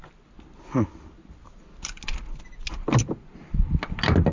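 Clicks and clinks of metal fishing tackle being handled with pliers at a caught fish, with a short falling squeak about a second in and heavier knocks about three seconds in and near the end, over a low rumble.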